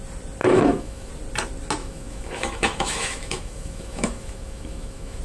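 Cartons and a glass being handled on a tabletop: a dull double knock about half a second in, then soft rustling and light clicks, and another knock near the end as a carton is set down.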